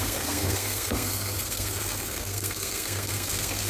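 Kuymak (cornmeal, butter and melted cheese) sizzling faintly in a nonstick frying pan while a wooden spoon stirs it, over a steady low hum, with one light knock about a second in.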